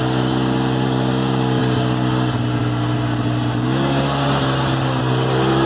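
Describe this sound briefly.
Engine of an off-road side-by-side running at a steady pace, heard from the driver's seat.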